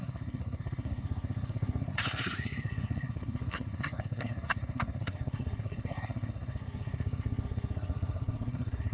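ATV engines idling steadily with an even pulsing beat. A brief voice is heard about two seconds in, and a few sharp clicks come a little later. The sound cuts off abruptly just before the end.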